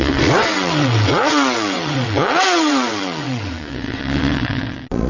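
Motorcycle engine revved three times, each rev climbing sharply and then falling away slowly, before settling lower and cutting off suddenly near the end.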